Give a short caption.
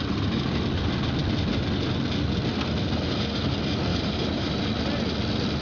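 A large John Deere four-wheel-drive tractor's diesel engine running steadily as it tows a wagon, heard from the wagon just behind it, with wind on the microphone.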